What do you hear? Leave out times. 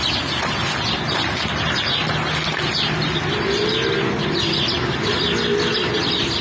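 Small birds chirping repeatedly in short strokes.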